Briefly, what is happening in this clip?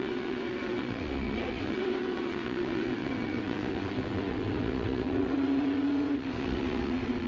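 Ford GT40 Mk1's small-block Ford V8 racing engine, heard from inside the cockpit at full race pace. The engine note climbs and falls again and again, with sharp breaks as the driver lifts and changes gear.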